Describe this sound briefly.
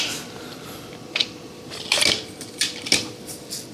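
Telescopic aluminium ladder being unhooked and collapsed section by section: a series of separate metallic clicks and knocks at irregular intervals.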